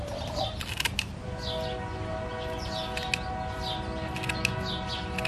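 Tin snips cutting a chicken's flight feathers: a few sharp snips, a quick cluster just over half a second in and single ones later, over faint bird chirps repeating every half second or so.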